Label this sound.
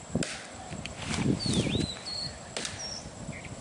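hatchet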